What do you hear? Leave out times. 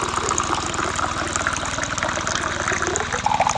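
Water pumped by a toy tractor's small pump, gushing and splashing, over a steady motor hum.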